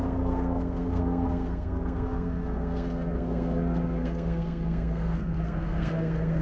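A motor droning steadily at a low pitch, one tone fading out about halfway through as a lower tone grows stronger.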